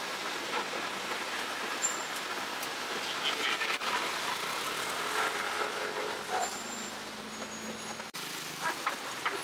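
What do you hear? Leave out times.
City street traffic: cars running and moving slowly past in a steady wash of engine and road noise.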